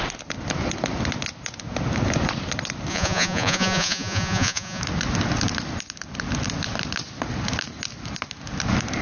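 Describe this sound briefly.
Campfire crackling, with dense sharp pops and snaps of burning wood.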